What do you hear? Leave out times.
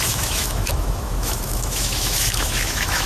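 Liquid pouring from a plastic watering can into a freshly dug hole in loose soil, trickling and splashing.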